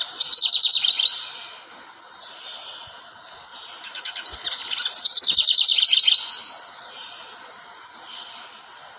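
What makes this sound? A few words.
bird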